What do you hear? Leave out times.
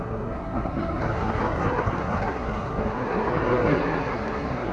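Sea waves washing against shoreline rocks, a steady rushing that swells and eases, with wind rumbling on the microphone.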